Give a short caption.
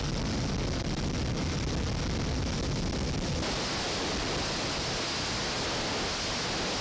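Loud, steady wind rush on the microphone of a motorcycle at highway speed, a hiss across the whole range with no engine note standing out.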